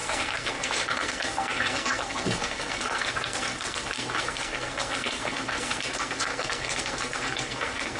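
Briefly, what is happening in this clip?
Pot of corn boiling on a gas stove, a steady bubbling with small clicks.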